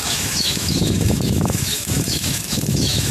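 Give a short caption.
Stick (arc) welding.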